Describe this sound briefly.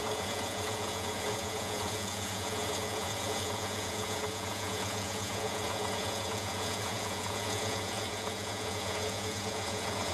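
Myford lathe running with a steady motor hum.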